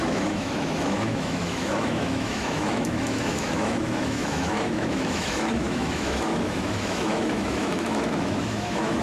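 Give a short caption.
Heavy diesel semi-truck engine running loud, its deep note swelling again and again as it is revved.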